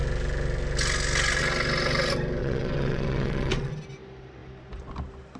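Bench scroll saw running, its blade going rapidly up and down. About a second in, the blade cuts through a thin wooden planking strip for about a second and a half with a rasping sound. The saw is switched off just before four seconds and runs down.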